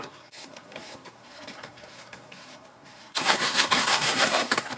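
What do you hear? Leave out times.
Hacksaw cutting through a stainless steel water bottle held in a miter box.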